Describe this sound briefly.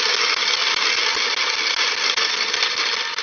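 Comandante C40 hand grinder turned by an Aikamo motor base at about 250 RPM, its burrs crunching through a few coffee beans at a coarse setting: a dense crackling over a steady faint hum.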